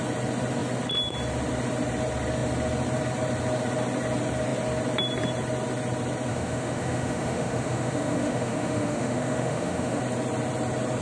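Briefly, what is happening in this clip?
Steady mechanical hum of a metal lathe running, with a few light clicks.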